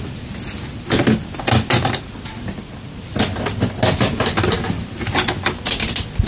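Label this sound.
hive latch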